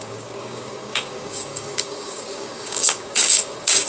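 Tarot cards handled by hand: one light card click about a second in, then a quick run of sharp card snaps and flicks near the end as a card is drawn and laid down.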